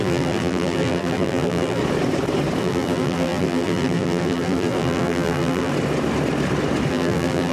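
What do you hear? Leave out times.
Grumman TBM-3E Avenger's Wright R-2600 fourteen-cylinder radial engine idling steadily, with its propeller turning slowly.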